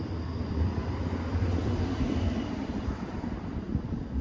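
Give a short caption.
A motor vehicle passing by.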